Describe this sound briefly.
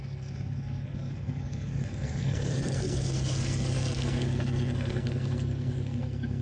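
A motor vehicle's engine running, growing steadily louder with a rising hiss.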